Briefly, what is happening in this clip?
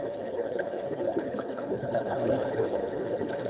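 Underwater sound through a camera housing: a steady watery rumble with the bubbling of scuba divers' exhaled air, with a few brief higher hissing patches and scattered ticks.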